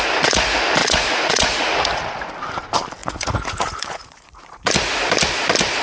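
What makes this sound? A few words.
rifle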